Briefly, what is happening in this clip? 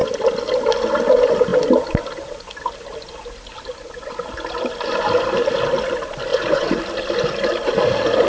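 Underwater scuba breathing: bubbles from a diver's regulator exhaust bubbling and gurgling.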